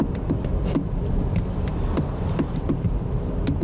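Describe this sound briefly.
Steady low tyre and road rumble inside the cabin of a Cupra Born VZ electric car on 215/45 R20 winter tyres while it drives.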